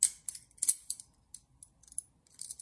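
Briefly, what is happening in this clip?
Titanium mini butterfly knife (balisong) being flipped closed in the hand.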